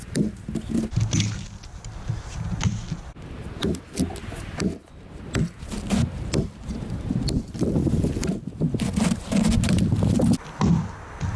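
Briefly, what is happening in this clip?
Axe chopping into a felled log.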